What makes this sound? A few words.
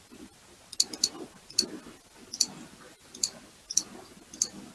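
computer mouse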